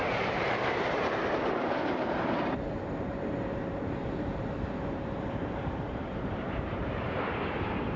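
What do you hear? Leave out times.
BAE Hawk jet trainers' Adour turbofan engines as the aircraft fly past in formation.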